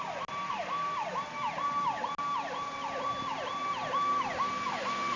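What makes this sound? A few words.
siren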